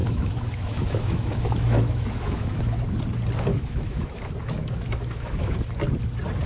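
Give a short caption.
Loud wind buffeting the microphone of a small dinghy under way, with water slapping and splashing against the hull.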